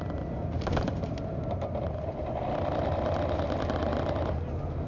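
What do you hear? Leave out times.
Interior sound of a 2002 MCI D4000 coach from the rear seats.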